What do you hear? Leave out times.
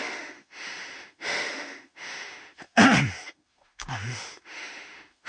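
A person panting hard, out of breath after exertion.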